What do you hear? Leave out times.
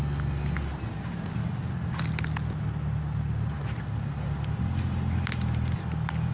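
Several sharp pops of a baseball smacking into leather gloves.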